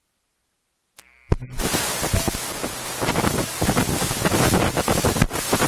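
Dead silence, then a click about a second in, followed by a loud rushing noise that rises and falls unevenly, typical of wind or static on the audio feed.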